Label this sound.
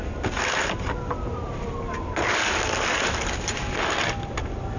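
snow shovel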